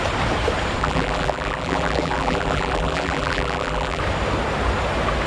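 Loud, steady rush of falling and flowing water at a waterfall.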